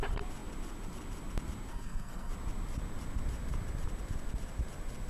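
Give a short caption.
Wind rumbling on the microphone of a handheld camera over the steady wash of surf on a sandy beach.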